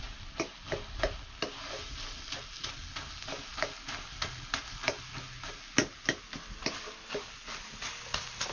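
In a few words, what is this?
frying food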